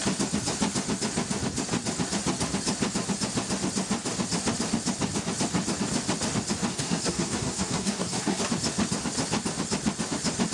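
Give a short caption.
GWR 52xx-class 2-8-0 tank locomotive running under steam, heard close up from its cab side: a loud, steady, quick beat of exhaust and running gear.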